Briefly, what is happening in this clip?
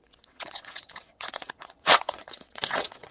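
Trading-card pack wrapper being torn open and crinkled by hand.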